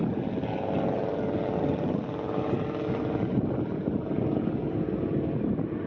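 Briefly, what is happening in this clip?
Avro Anson's twin radial engines running at take-off power as it rolls, lifts off and climbs away.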